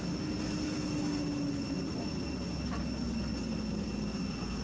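Steady low rumble and hiss with a constant high-pitched whine above it and no clear separate events.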